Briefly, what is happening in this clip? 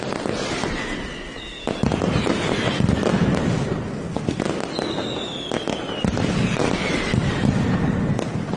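Mascletà: a dense, unbroken barrage of firecracker bangs.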